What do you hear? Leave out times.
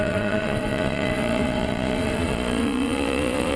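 Suzuki SV650S's 645 cc V-twin engine running hard on a track lap, its pitch climbing under acceleration and dropping off on braking into corners several times, over a steady rush of wind.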